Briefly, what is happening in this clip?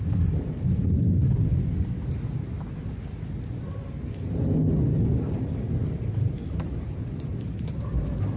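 Thunder rumbling over falling rain.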